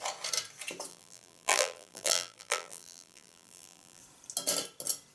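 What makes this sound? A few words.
spoon scraping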